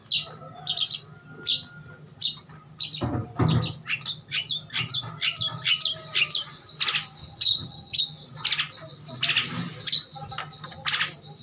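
Caged songbird chirping a long run of short, sharp notes, the calls coming thicker and faster from about three and a half seconds in. A soft low bump sounds just before that.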